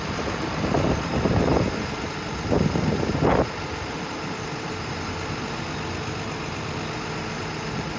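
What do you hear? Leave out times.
Diesel engine of an International 4300 bucket truck idling steadily.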